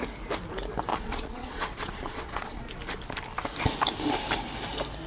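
A person chewing a mouthful of romaine lettuce-wrap taco with pulled pork, a steady run of small mouth clicks and crunches.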